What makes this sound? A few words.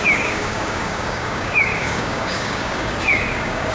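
chirp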